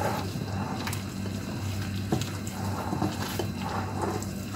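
Soft squishing and patting of a gloved hand mixing shaggy pizza dough in a bowl, with one light tick about two seconds in, over a steady low hum.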